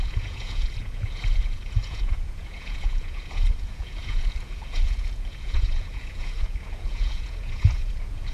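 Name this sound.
water splashing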